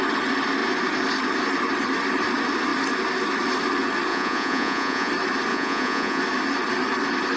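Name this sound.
background noise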